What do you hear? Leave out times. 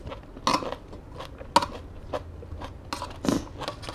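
Close-miked chewing and crunching of pounded salad and raw vegetables: a run of irregular crunches.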